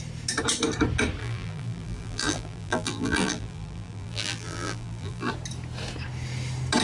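Adjustable spanner working the nut of a crankshaft installer tool: irregular light metal clicks and ticks as the spanner is turned and repositioned on the nut, drawing the engine case halves together, over a faint low hum.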